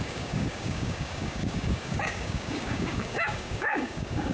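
Five-month-old Jack Russell terrier puppy barking four short, yappy barks in the second half.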